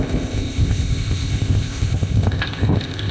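Wind buffeting the microphone of a camera on a moving bicycle: a continuous low rumble that swells and drops with the gusts of a strong wind.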